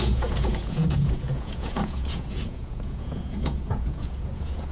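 Light handling noises: a brief rustle right at the start, then a few faint scattered clicks and taps as a tape measure is held and worked against PEX pipe.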